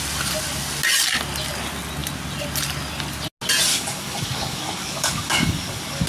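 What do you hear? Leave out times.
A metal ladle scraping and clanking against a metal wok as beef and bitter gourd are stir-fried.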